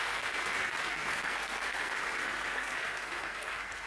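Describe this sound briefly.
Audience applauding.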